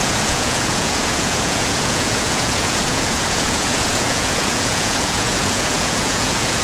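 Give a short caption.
Creek water rushing steadily over small rock cascades and spilling into pools, a constant even rush.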